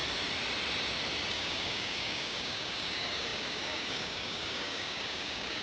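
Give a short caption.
Steady hiss of steam escaping from a narrow-gauge steam locomotive.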